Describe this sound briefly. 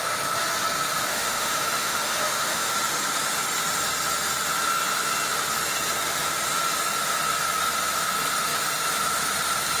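Horizontal band sawmill cutting dry valonia oak, its band blade running through the log in a steady loud hiss with a thin steady whine over it.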